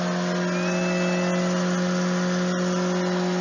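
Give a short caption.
2JZ-swapped Toyota Hilux mini truck's engine held at high, steady revs during a burnout, its pitch creeping slowly upward, with the rear tyre spinning on concrete.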